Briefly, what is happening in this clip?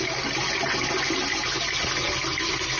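Toilet cistern refilling after a flush: water rushing steadily through the ball-cock float valve into the tank.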